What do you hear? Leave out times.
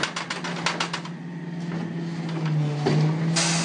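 Rear-loader garbage truck working at the curb: its engine runs steadily to drive the hydraulics, its pitch dipping briefly several times, while wheeled carts are tipped into the hopper and the packer works.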